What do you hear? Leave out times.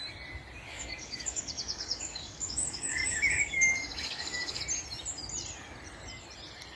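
Songbirds singing.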